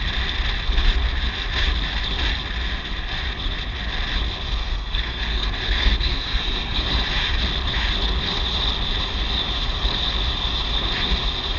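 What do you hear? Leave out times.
Wind buffeting the microphone on a moving ride, a steady low rumble, over a continuous high-pitched shrill sound that swells and fades.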